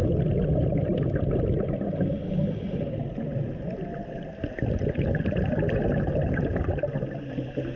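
Muffled underwater water noise recorded just below the surface: a dense, steady low rush of moving water with faint scattered clicks.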